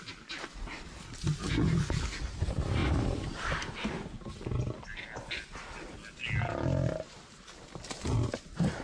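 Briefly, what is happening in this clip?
Lions growling in repeated loud bursts while clashing with Cape buffalo.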